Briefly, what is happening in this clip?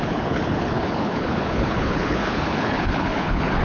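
Wind rushing and buffeting on the microphone over surf washing on a beach.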